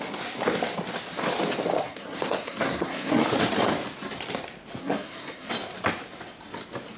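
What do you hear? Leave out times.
Rummaging through boxes of assorted odds and ends: irregular rustling, clattering and clicking as items are handled and moved.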